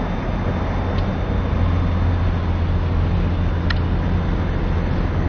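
Diesel freight locomotive pulling away with a short string of gondola cars: a low, steady engine drone.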